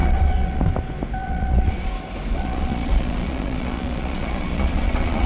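A 2016 Chevy Tahoe's 5.3-litre V8 starts and settles into a steady idle, with a rattle from under the truck. The rattle comes from the inside of the driver-side catalytic converter crumbling apart.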